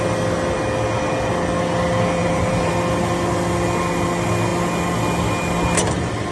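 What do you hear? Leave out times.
Hydraulic metal-chip briquetting press running with a steady hum and several whining tones from its hydraulic drive while it compresses copper chips.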